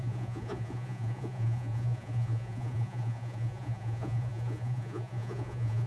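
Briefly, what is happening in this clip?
Steady low hum of bench equipment.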